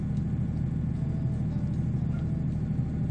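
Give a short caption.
Yanmar diesel standby generator running steadily at governed speed with no load connected, putting out about 52 Hz.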